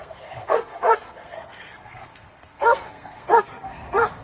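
Belgian Malinois police dog barking at a decoy while held back on a leash: six short, sharp barks, three in quick succession, a pause, then three more evenly spaced. These are the dog's active, engaging barks, meant to draw the decoy closer.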